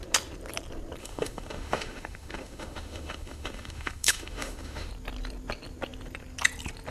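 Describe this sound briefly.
A person chewing steamed paneer momos (dumplings) dipped in spicy chutney: soft wet chewing with many sharp mouth clicks and smacks scattered throughout.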